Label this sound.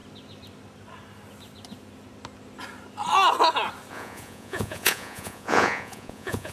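human voice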